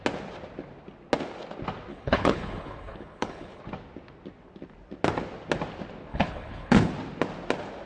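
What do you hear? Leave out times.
Fireworks display.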